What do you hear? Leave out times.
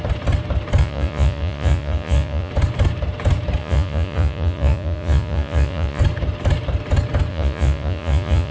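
1961 Zetor 25's two-cylinder diesel engine idling with an even, steady firing beat, running after standing unstarted for about 15 years.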